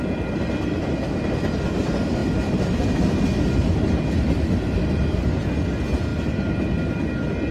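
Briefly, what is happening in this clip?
Freight train cars rolling steadily past at a level crossing: a continuous rumble and clatter of steel wheels on the rails.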